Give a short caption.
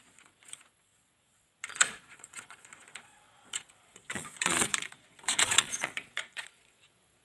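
Wooden storeroom door being handled and pushed open.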